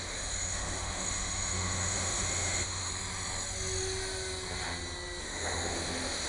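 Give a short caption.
Electric 450-size RC helicopter (HK450GT with an Align 430XL brushless motor) in aerobatic flight: a steady motor and rotor whine whose pitch shifts up and down now and then.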